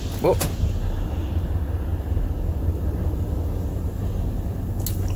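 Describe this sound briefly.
Steady low rumble of car wash machinery and the vehicle, heard from inside the van's cabin at the tunnel entrance.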